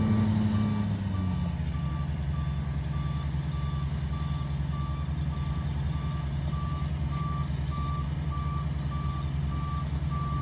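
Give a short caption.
Dump truck backup alarm beeping steadily over the drone of heavy diesel engines as the truck reverses.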